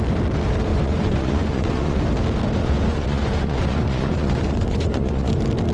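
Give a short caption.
Sport motorcycle engine running steadily at highway speed under heavy wind rush on the microphone.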